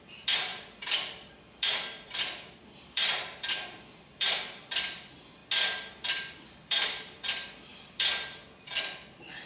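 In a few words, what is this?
weight plates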